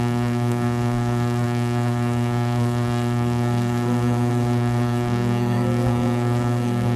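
Soft electric keyboard pad holding low sustained chords that shift to new notes a few times, over a steady low hum.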